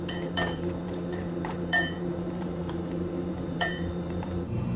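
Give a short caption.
A spoon stirring thick kadhi in a metal pot, clinking against the pot a few times with short ringing knocks.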